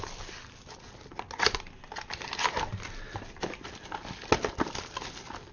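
Hands opening a cardboard trading-card box and handling the foil-wrapped pack inside: irregular crinkling, rustling and tearing of paper and foil, in short uneven bursts.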